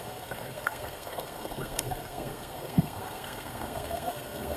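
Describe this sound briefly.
Underwater ambient noise picked up by a camera in its housing while diving: a steady watery hiss with a few faint clicks.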